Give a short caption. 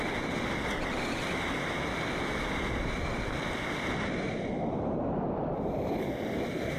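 Steady rush of whitewater river rapids, an even wash of water noise.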